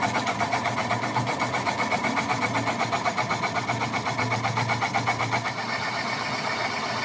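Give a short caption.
Metal lathe turning a crankshaft.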